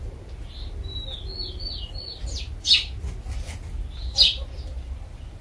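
Small wild songbirds calling: a quick run of five or six short falling notes, then two loud sharp chirps over a second apart, over a steady low rumble.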